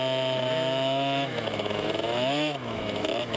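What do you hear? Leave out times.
Small two-stroke youth motocross bike engine heard close up from the bike-mounted camera, revving up and dropping back again and again as the throttle is worked.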